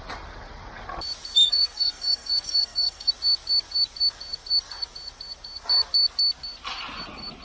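Rotating-laser grade receiver beeping rapidly, a high short beep about five times a second, starting about half a second in and stopping near the end, as the receiver on a grade stick picks up the laser beam.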